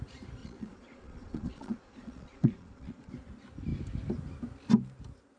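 Honeybees buzzing around an open hive close to the microphone, rising and falling as they fly past. Two sharp knocks, one near the middle and one near the end, as the hive frames are handled.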